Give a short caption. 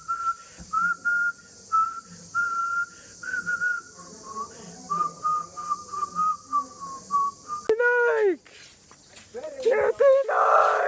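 A person whistling a tune: one clear note that wanders up and down in short phrases with brief breaks between them.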